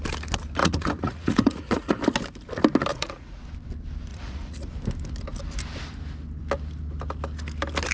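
Clicking and rattling of a freshly caught fish being handled and unhooked on a kayak: hooks, lure and a metal lip grip knocking together. The handling is thickest about half a second in and thins to scattered clicks, over a steady low hum.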